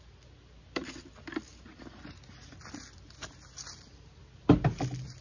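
Footsteps and light knocks and rustles close to the microphone, then a heavy thump and rustling of handling just before four and a half seconds in, as the camera is touched and moved.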